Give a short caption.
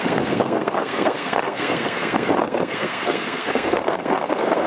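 Cummins 6.7L ISB diesel engine of a Ford F750 bucket truck running with the PTO engaged to drive the Altec aerial boom's hydraulics.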